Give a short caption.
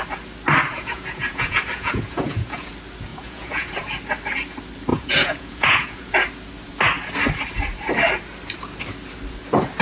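A knife sawing and scraping on a cutting board in faint, scratchy strokes, with a few sharp knocks and clicks scattered among them.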